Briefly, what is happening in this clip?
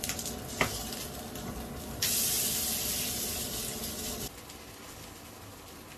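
Mung bean pancakes (bindaetteok) sizzling in hot oil in a frying pan, with a spatula knock against the pan.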